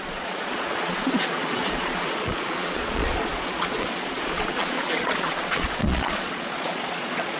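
Shallow river water running over rocks, a steady rushing hiss, with a few faint knocks and a low thump about six seconds in.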